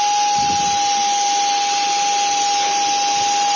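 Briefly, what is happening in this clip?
Electric paint spray gun's 22,000 rpm turbine motor running, blowing air with a steady high whine and hiss.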